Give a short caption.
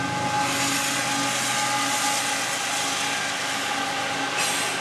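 Level-crossing bell ringing steadily while a Canadian Pacific double-stack intermodal freight train passes.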